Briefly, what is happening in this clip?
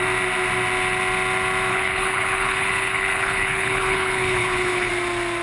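Formula 1000 racecar's 1000 cc motorcycle engine running at high, steady revs, heard onboard over a steady rushing noise.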